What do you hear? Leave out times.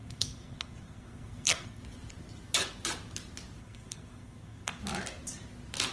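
A roll of duct tape being turned in the hands and picked at for its loose end, giving a scatter of sharp, irregular clicks and ticks.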